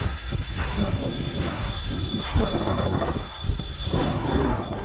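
Standing New Zealand Ab-class steam locomotive 608 hissing steam from near its cylinders, with a thin steady high-pitched tone over the hiss. Wind buffets the microphone.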